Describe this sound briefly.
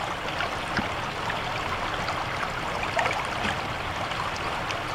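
Shallow floodwater running steadily over a muddy bank into a bamboo-fenced fish trap pool, with scattered short ticks through the flow.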